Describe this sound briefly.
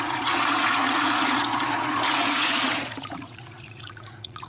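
12-volt bilge pump running submerged in a bucket, churning and splashing the water loudly.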